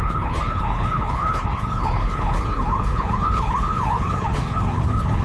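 A siren in the street with a fast, repeating falling-then-rising tone, about two and a half cycles a second, over the low rumble of traffic. It stops shortly before the end.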